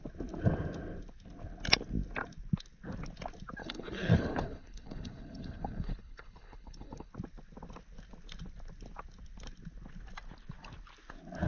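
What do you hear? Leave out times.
Underwater sound in shallow, breaking surf, heard through a GoPro housing.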